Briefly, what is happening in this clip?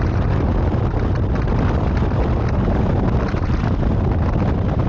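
Motorcycle cruising steadily at about 27 mph, a steady low rumble of engine and road noise under heavy wind buffeting on the microphone.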